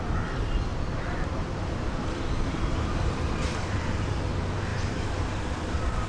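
Steady low rumble of motor vehicles and street traffic.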